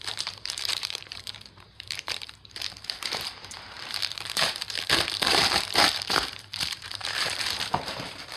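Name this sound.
plastic mailer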